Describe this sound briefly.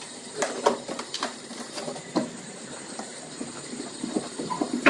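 A cloth wiping and rubbing the plastic walls and shelves inside a refrigerator, with irregular small knocks and clicks.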